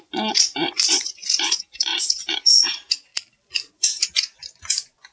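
A small screw being driven into a 3D-printed plastic Beyblade driver with a precision screwdriver, creaking and squeaking in short bursts with each twist, about three or four a second.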